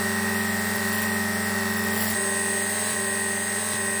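Small bench belt sander running steadily, its motor hum mixed with the hiss of the abrasive belt, as a hardened super glue and baking soda piece is ground against the belt. The sound cuts off suddenly at the end.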